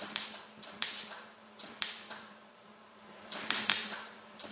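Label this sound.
welder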